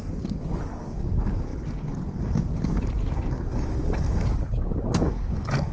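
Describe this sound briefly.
Inline skate wheels (110 mm triskate wheels) rolling over asphalt in a continuous low rumble, with wind buffeting the microphone.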